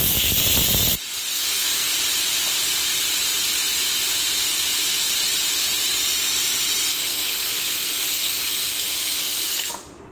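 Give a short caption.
Prestige pressure cooker whistling as steam lifts the weight.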